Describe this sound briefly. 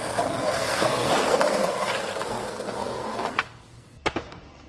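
Skateboard rolling on concrete.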